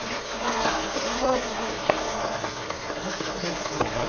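Water swishing and sloshing as several people wade through a flooded, weedy wetland, with distant voices calling faintly.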